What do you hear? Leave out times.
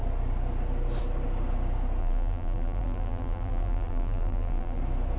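Diesel tractor engine running steadily under load while towing another tractor in third gear.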